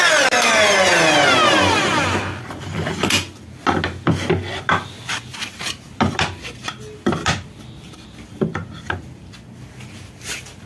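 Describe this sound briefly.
Einhell compound miter saw switched on with a sudden start, cutting through a thin wooden board.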